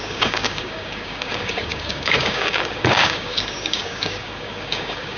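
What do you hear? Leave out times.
A few faint, scattered clicks of pearl beads and a crochet hook being handled as crochet thread is hooked into a beaded strip.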